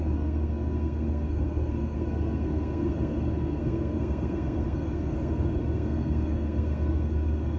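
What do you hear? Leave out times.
Jet airliner heard from inside the passenger cabin in flight: a steady, loud low rumble of engines and airflow with several faint steady whining tones above it, unchanging throughout.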